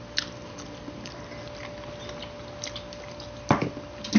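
Small mouth and liquid sounds with a few faint clicks. About three and a half seconds in, a glass jar is set down on the wooden table with a sharp knock, and near the end water is gulped from a glass. A faint steady hum runs underneath.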